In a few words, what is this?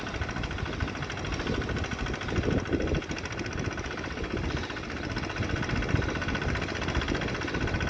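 tractor engine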